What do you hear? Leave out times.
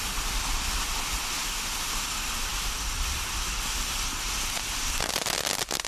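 An 'Eye Poppin' safe-and-sane ground fountain firework hissing as it sprays sparks.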